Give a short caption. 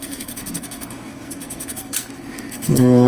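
Sandpaper rubbed quickly back and forth on a small plastic model-kit part, smoothing the spots where it was cut from the sprue.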